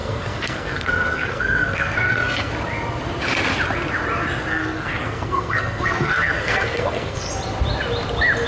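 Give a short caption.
Machete blade scraping and shaving a bamboo strip, with sharp taps and clicks as the blade strikes the bamboo, while birds call in the background.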